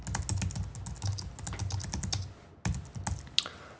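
Typing on a computer keyboard: a quick run of keystrokes for about two and a half seconds, then a few scattered keystrokes.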